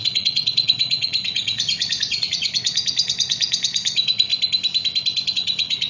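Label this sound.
lovebird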